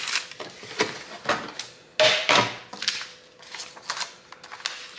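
Kitchen handling noise: plastic piping bags set aside, and a silicone baking mat lifted and shifted on a metal sheet pan to slide a paper template under it. Several short rustles and light knocks, the loudest just past two seconds in.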